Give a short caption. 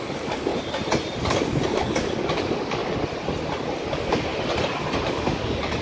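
Passenger coaches of an Indian Railways express rolling past, their wheels clattering in a steady clickety-clack over the rail joints.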